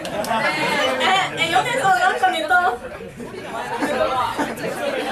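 Indistinct chatter of several people talking at once in a large room.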